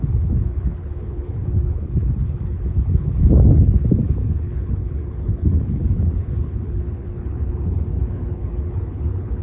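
Wind buffeting a phone microphone outdoors, a fluctuating low rumble that swells strongly about three and a half seconds in, with a faint steady hum underneath.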